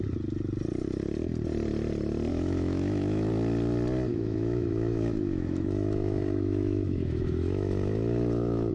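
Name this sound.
motorcycle engine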